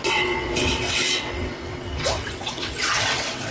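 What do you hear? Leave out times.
Metal slotted spoon clanking against the side of a metal cooking pot while stirring water into fried onions and dal, several separate ringing knocks with the water swishing between them.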